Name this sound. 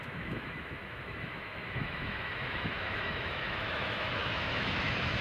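jet airliner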